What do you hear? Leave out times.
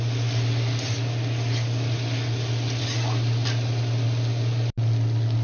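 A metal spatula stirring and scraping potatoes coated in poppy-seed paste in a wok, with a light sizzle of frying, over a steady low hum.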